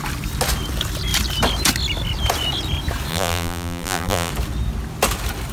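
Outdoor ambience: a steady low wind rumble on the microphone, irregular sharp clicks and knocks, and a few faint bird chirps in the first half.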